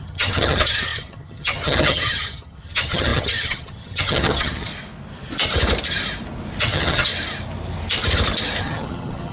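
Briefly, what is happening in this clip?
1955 Scott Atwater 16 hp two-cylinder two-stroke outboard being rope-started.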